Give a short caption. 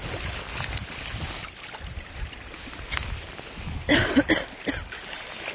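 Shallow water lapping and splashing around dogs wading at the shore.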